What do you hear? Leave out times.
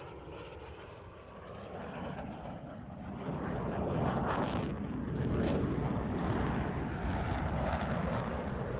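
Lockheed Martin F-35A Lightning II's single F135 turbofan engine, heard as loud jet noise.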